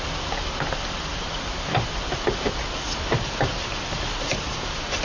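About eight irregular light clicks and taps of a screwdriver turning a screw into the plastic door-handle recess of a car door panel.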